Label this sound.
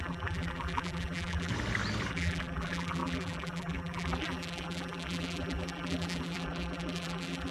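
waterfall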